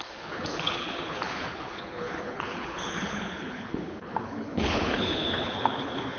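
Table tennis balls clicking sharply and irregularly off bats and tables in an echoing sports hall, with background voices and a few short high squeaks; the hall noise rises near the end.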